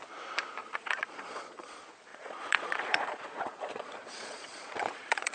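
Rustling and handling noise as a hunter shifts and swings his shotgun, with a quick run of sharp knocks and clicks near the end.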